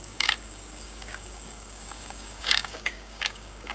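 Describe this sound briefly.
A stripped-down Chinese chainsaw body being turned over and shaken to get out something that was dropped inside it.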